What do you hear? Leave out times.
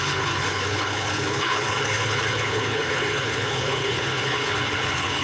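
Stock car engines running and revving up and down, several at once, their pitches rising and falling over each other.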